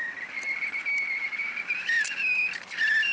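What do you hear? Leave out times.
Stainless steel whistling kettle whistling at the boil: a steady high whistle that wavers and jumps in pitch.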